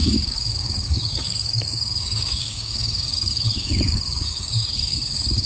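Steady, unbroken high-pitched drone of insects, over a low rumble.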